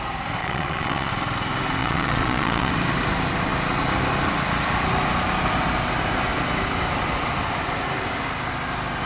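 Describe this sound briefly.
Motorcycle engine running under way on a winding road, with wind rush over the microphone, the engine note rising and falling.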